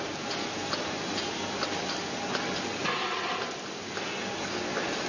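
Plastic granulator line for PP/PE hard material running: a loud, steady machine noise with irregular sharp clicks.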